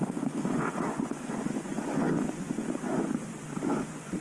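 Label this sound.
engine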